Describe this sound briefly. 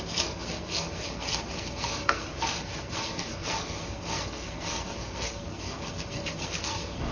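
Toothbrush bristles scrubbing a wet Macintosh IIx motherboard in soapy water, in quick repeated back-and-forth strokes, to scrub off oil leaked from its capacitors.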